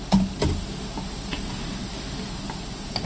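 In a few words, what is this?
computer keyboard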